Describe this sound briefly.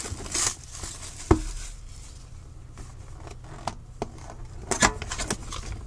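A cardboard hobby box being handled and a metal card tin slid out of it and set down: scattered knocks, clicks and cardboard rustling.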